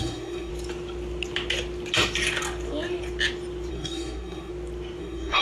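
Metal measuring spoons clinking together as they are handled, with one sharp clink about one and a half seconds in, over a steady low hum.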